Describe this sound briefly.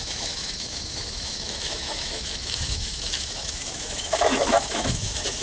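Garden hose spray nozzle jetting water onto a mower and the wet pavement.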